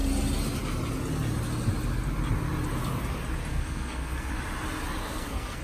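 Low, steady rumble of road traffic on the street.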